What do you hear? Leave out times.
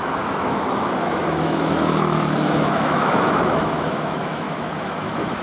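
Jet engines of an Airbus A320-214 (CFM56) on the takeoff roll.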